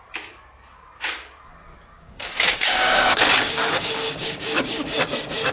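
A couple of short clicks, then an office printer starts up and runs loudly, a fast rattle with a steady whir under it from about two and a half seconds in.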